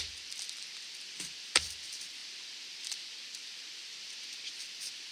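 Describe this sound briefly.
Wetterlings Bushman axe chopping into the trunk of a standing dead tree.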